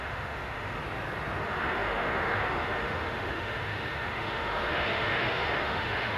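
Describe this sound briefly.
Airbus A320 airliner's jet engines on final approach to landing.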